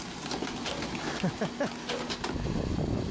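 An old couch's wooden frame cracking and splintering as a rear-loading garbage truck's compactor crushes it, with many scattered sharp snaps. The truck's low rumble grows near the end.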